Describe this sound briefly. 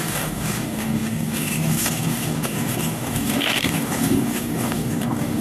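Dry red dirt crumbling in the hands and pouring back down: gritty crunching and a soft patter of falling grains.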